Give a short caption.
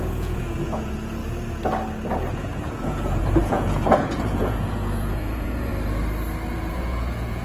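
Komatsu WA200 wheel loader's diesel engine running steadily.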